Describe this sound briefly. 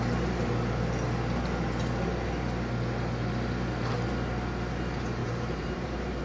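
Massey Ferguson tractor's diesel engine running steadily as it pulls a scraper past.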